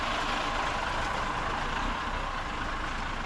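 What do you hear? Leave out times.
Heavy vintage truck engine running close by, a steady loud low rumble with a whine over it for much of the time.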